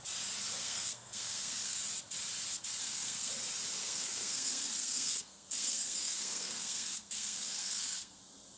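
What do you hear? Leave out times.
Compressed-air paint spray gun spraying paint onto a steel trailer frame.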